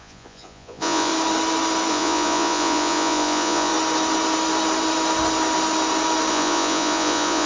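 Cordless drill-driver running at a steady speed with a steady whine as its metal drill bit bores through the heatsink of a rectifier-regulator. It starts suddenly about a second in.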